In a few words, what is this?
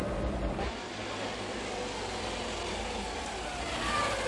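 car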